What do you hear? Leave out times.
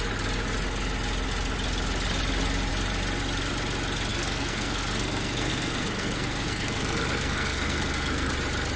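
Small battery-powered electric motors of a homemade cardboard hydraulic backhoe model, running with a steady buzzing whir and a low hum.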